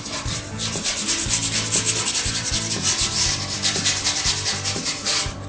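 Paintbrush scrubbing epoxy primer onto a bare sheet-steel fender in quick back-and-forth strokes, several a second, working the paint into weld seams and tiny pinholes. The scrubbing stops about five seconds in, and a single sharp tap follows.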